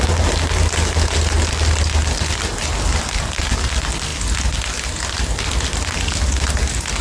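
Rain falling, with many separate drops ticking and crackling on nearby surfaces over a steady hiss. A low rumble underneath eases about two seconds in.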